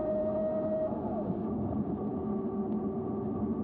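CYC Photon mid-drive ebike motor whining steadily under power, then cutting off about a second in as the power drops to zero, its pitch falling away briefly. A lower steady hum and rolling noise follow as the bike coasts unpowered.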